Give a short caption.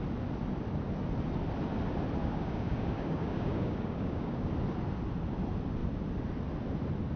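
Ocean surf breaking on a sandy beach, with the wash of waves swelling up several times over a steady roar. Wind buffets the microphone with a low rumble.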